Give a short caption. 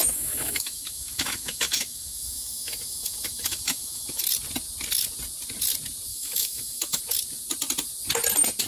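Irregular metal clicks and rattles of a torque multiplier and torque wrench being fitted and worked on the lug nuts of a motorhome's dual rear wheel.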